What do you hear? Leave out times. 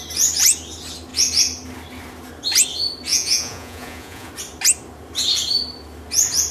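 Gouldian finches chirping.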